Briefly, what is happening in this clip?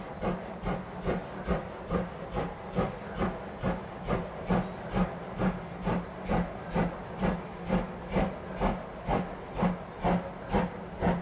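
Exhaust beats of two steam locomotives, DR class 41 2-8-2 no. 41 1144 and DR class 95 2-10-2 tank engine no. 95 1027, working a heavy gravel train at slow speed.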